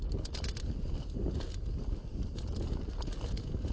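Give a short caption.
GT Sanction mountain bike descending a dirt forest trail at speed, heard from a chest-mounted camera: a constant low rumble of tyres rolling over packed dirt and stones, with many small knocks and rattles from the bike over the bumps.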